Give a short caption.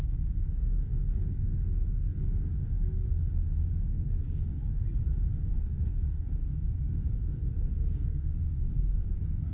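Steady low rumble of a car driving, heard from inside the cabin: engine and tyre noise on the road.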